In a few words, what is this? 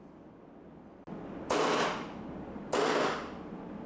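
airsoft pistol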